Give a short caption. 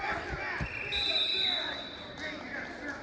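Spectators' voices calling out around a wrestling mat in a gym.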